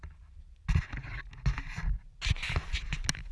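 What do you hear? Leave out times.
Wind buffeting a handheld camera's microphone.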